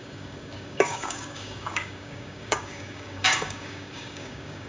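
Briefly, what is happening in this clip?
Several short clinks and knocks of kitchenware against a plastic tub as marinated shrimp are laid, a few at a time, into a tub of flour coating.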